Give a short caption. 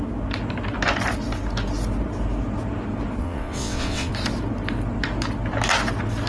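Pages of an old comic magazine being handled and turned by hand: soft paper rustles and flicks.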